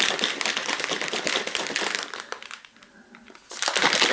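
Ice cubes rattling fast and hard inside a plastic shaker bottle as it is shaken. There is a short pause about three seconds in, then it starts again.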